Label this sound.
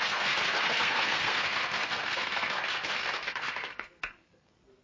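firecrackers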